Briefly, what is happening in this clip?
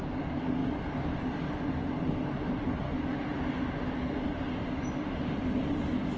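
Moskva-2020 metro train heard from inside the car while running through a tunnel: a steady rumble of the wheels and running gear with a constant low hum.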